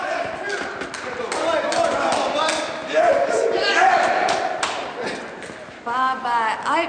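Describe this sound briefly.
A group of men shouting and hollering without clear words, with repeated thumps, slams and clattering footsteps echoing in a concrete stairwell.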